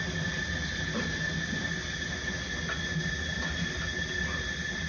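Bunsen burner flame burning with a steady low rush while it heats a brass ball, under a faint steady high whine; a light click about three seconds in.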